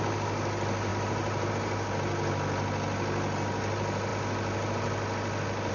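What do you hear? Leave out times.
Tractor engine idling steadily.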